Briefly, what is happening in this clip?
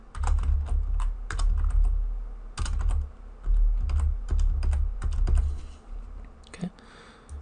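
Typing on a computer keyboard: irregular runs of key clicks.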